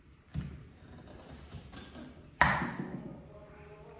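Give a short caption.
Glassware and crockery clinking on a table while tea and compote are served: light clattering, a dull knock.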